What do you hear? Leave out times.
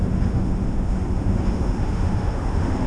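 Steady low rumble of a passenger train's cars rolling along the track below, with wind noise on the microphone.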